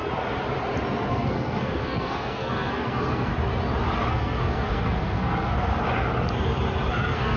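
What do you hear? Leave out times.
Outdoor ambience: a steady low rumble that grows slightly louder, with faint distant voices.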